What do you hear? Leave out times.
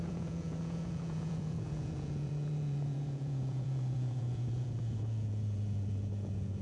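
Kawasaki Concours 14's inline-four engine heard from the rider's seat as the bike slows through the low gears.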